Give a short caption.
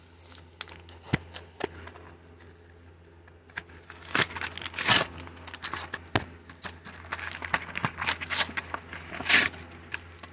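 Pokémon card blister pack being torn open by hand.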